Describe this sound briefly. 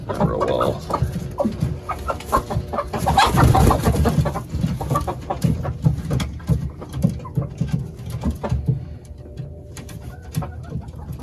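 Roosting chickens making low clucks and coos while a hen is handled, with feathers rustling and short scratchy clicks throughout.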